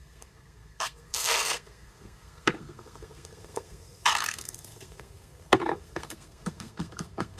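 Plastic bottles and a plastic cup being handled: sharp clicks and knocks, two short bursts of hiss, and a run of light ticks near the end as a straw is stirred in the drink in the cup.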